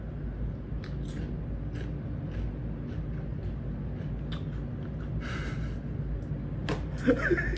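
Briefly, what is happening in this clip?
Cat litter clicking and rustling under a kitten moving and digging in a litter box, over a steady low hum.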